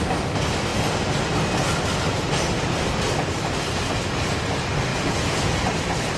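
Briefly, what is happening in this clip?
Freight train of open wagons rolling past behind an ET22 electric locomotive: a steady rolling noise of steel wheels on rail, with the wheels clicking over rail joints.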